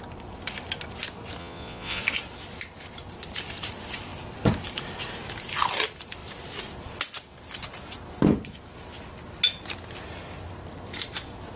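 Tape being pulled off a roll and torn, with crinkling and small metal clicks as a flange nut is taped onto the box end of a wrench. A longer tearing sound comes about six seconds in.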